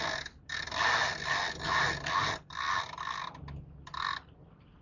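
Sailboat sheet winch clicking on its ratchet pawls as a line is hauled in with a run of about seven quick pulls. The clicking stops about four seconds in.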